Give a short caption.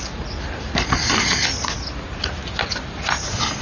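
A sheet of lined notebook paper being folded and creased by hand: scattered sharp crinkles and rustles, with quiet stretches in between.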